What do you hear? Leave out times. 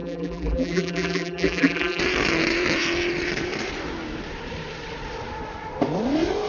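Supercharged LS V8 in a BMW E30 drift car revving up and down through a drift.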